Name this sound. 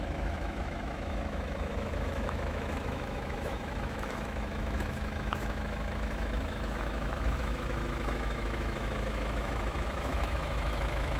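diesel engine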